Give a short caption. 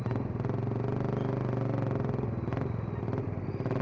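Motorcycle engine running steadily while riding, loud and close.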